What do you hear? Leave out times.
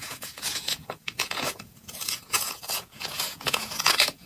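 Vinyl stickers being peeled off a glossy sticker sheet and pressed onto paper: short, irregular crackling rustles of the backing paper.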